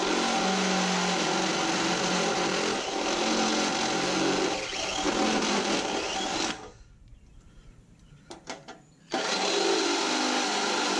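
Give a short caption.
Ryobi cordless drill running under load as it drills into a panel.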